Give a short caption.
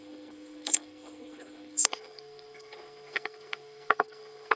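Whiteboard marker squeaking and tapping on a whiteboard as grid lines are drawn and numbers written.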